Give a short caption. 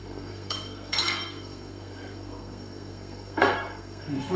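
Metal spoon clinking and scraping against a bowl and serving plate as cooked quinoa is spooned out.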